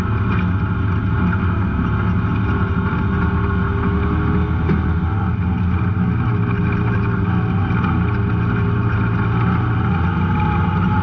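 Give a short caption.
Off-road vehicle engine running steadily while riding a dirt trail.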